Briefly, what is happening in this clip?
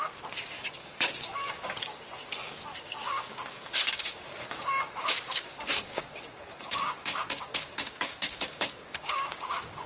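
Chickens clucking.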